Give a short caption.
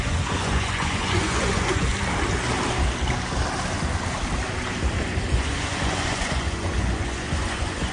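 Small waves washing and lapping on a sandy beach, with wind buffeting the microphone as a fluttering low rumble.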